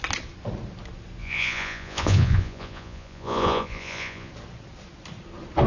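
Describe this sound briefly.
A series of irregular knocks and dull thuds.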